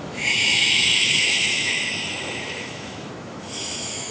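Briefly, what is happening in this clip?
A woman doing a pranayama breath, inhaling through puckered lips and exhaling through her nose.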